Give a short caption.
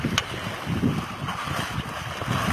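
Wind buffeting the phone's microphone over water rushing past the hull of a sailboat under way, in uneven gusts.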